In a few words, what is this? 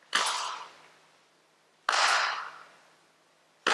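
tai chi performer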